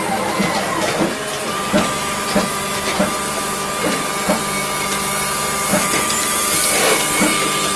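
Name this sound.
electric motor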